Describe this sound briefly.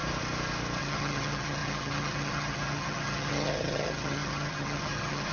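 A steady, loud machine drone, engine- or pump-like, holding constant pitch.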